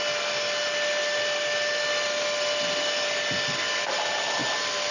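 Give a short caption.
Several robot vacuums running at once on a hardwood floor: a steady whirring hiss with a few held fan tones, broken now and then by short knocks and clicks.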